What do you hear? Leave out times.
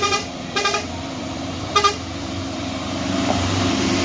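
A truck's diesel engine running at low speed.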